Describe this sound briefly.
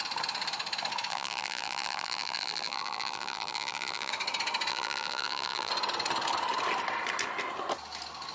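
A 16mm-scale live-steam Roundhouse Jack locomotive running along garden track: a fast, even exhaust beat mixed with the rattle of its wheels and train on the rails, with the level jumping abruptly a few times.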